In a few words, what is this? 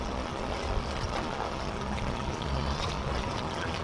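ambience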